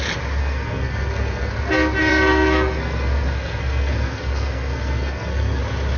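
A truck's horn sounds once, a loud chord lasting about a second, about one and a half seconds in, over the steady low rumble of truck engines.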